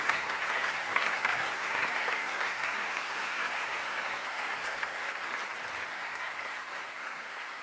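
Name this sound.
audience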